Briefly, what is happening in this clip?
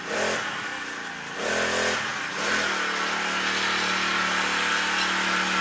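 Small motor of a motorised ride-on esky (cooler scooter) running as it is ridden along.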